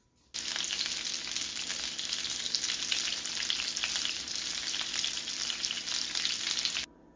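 Breaded chicken cutlets frying in shallow oil and butter in a skillet: a steady crackling sizzle that starts about half a second in and cuts off near the end.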